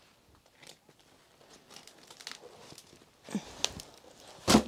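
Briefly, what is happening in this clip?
Scattered crunching and tearing noises of something being handled.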